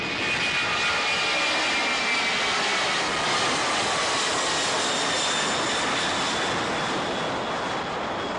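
Airbus A300-600ST Beluga's two General Electric CF6-80C2 turbofan engines at takeoff thrust as the freighter lifts off and climbs away. Loud, steady jet noise with high whining tones that slowly fall in pitch, easing a little near the end.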